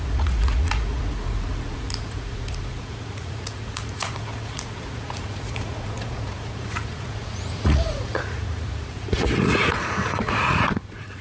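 Hands handling a plastic PET drink bottle wound with fishing line: scattered small clicks and rustles, a thump about seven and a half seconds in, then a burst of louder knocks and plastic rustling that stops abruptly near the end.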